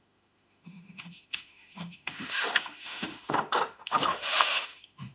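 Pages of a paper catalog being opened and turned by hand: faint paper rustling, in a longer stretch about halfway through and another near the end, with a few light taps.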